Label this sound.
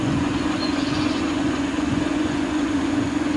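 diesel locomotive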